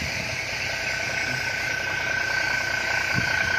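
A 750-horsepower Cummins marine diesel engine on a fishing boat running steadily, with a steady high whine that grows stronger over the second half.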